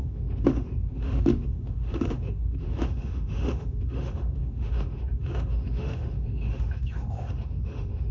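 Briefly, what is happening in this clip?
Humidifier freezer frost being bitten and chewed close to the microphone.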